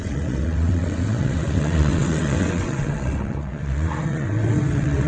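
SUV engines revving as the vehicles spin their wheels through snow. The engine note rises twice, about half a second in and again near the end.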